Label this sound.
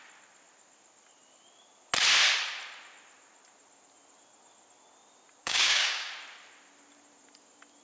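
rifle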